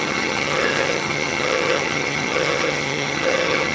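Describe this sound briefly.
Live steam model of a Denver & Rio Grande Western locomotive standing under steam.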